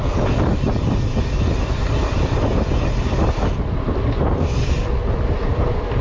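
Wind buffeting the microphone over the rumble of a Trek Marlin 7 mountain bike's tyres rolling fast on rough, cracked concrete, with a short burst of hiss about five seconds in.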